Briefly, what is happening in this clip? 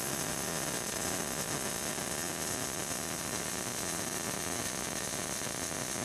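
MIG welding arc with solid hard wire laying the root pass on a steel pipe joint.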